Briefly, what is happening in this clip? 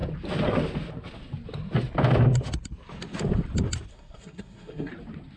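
Noise aboard a small speedboat at sea: irregular rushes of wind and water.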